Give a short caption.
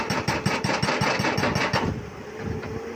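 Hydraulic rock breaker on a Volvo excavator hammering on rock in long runs of rapid, evenly spaced blows. It stops several times, and in the pauses the excavator's diesel engine can be heard running steadily.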